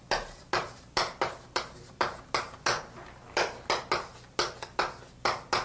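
Chalk writing on a blackboard: an irregular run of short, sharp taps, about two or three a second.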